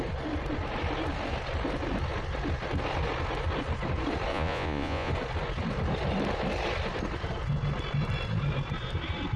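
Road and engine noise heard from inside a car cruising on a highway, a steady rumbling hiss with irregular low buffeting thumps on the microphone.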